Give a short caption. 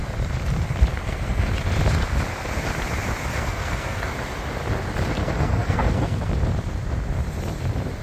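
Stormy sea surf breaking and washing over a pebble beach in a steady hiss, with strong wind buffeting the microphone in a low, gusty rumble.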